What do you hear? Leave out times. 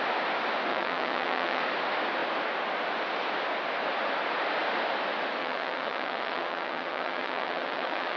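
Steady wash of ocean surf.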